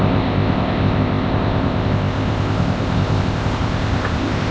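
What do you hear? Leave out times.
Steady rush of ocean surf breaking below sea cliffs, mixed with wind on the microphone.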